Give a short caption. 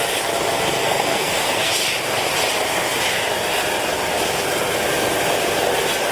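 Eurocopter EC135 T2 helicopter running on the ground, its twin turboshaft engines and turning main rotor making a steady, loud mix of turbine whine and rotor noise.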